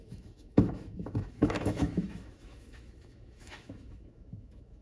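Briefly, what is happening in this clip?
Folding knife cutting test materials on a wooden board. First come several thunks and scraping cuts through saddle leather.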